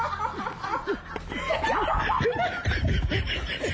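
People laughing in short, overlapping bursts.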